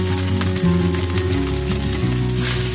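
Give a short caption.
Cooked rice frying on a hot flat-top griddle with a steady sizzle.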